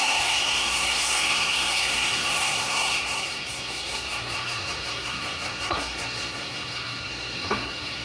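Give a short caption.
Table saw running, with a board pushed through the blade on a crosscut sled.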